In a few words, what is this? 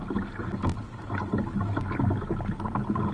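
kayak paddling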